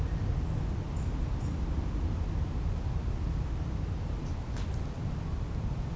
burg/wupper, burger höhe: evangelischer friedhof - the city, the country & me: protestant cemetery
birds, traffic noise of L 407, man cutting bushes
the city, the country & me: july 23, 2012